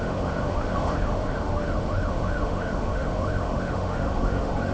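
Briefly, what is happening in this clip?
Emergency siren on the move, yelping up and down rapidly and without a break, over the steady drone of a running vehicle engine.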